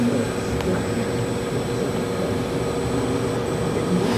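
Steady hum and hiss of a desktop PC running, with one faint click just under a second in.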